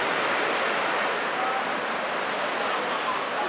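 Sea surf washing in steadily onto a shingle beach, a continuous wash of noise with no distinct breaks.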